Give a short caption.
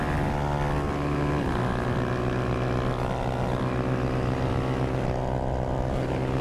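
Motorcycle engine accelerating hard through the gears.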